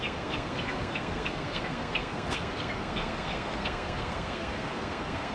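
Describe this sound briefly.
Steady rushing noise, most likely water at a mountain waterfall or stream. Over it, a small animal calls.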